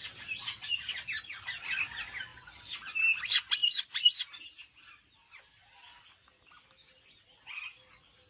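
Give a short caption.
Many aviary parrots and smaller birds chirping and chattering together, in dense bursts with quieter gaps between.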